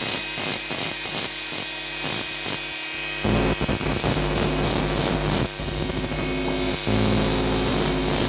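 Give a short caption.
Mini grinder running at high speed with a steady whine, its carbide bit grinding the rough cast 'orange-peel' surface out of a motorcycle cylinder head's port.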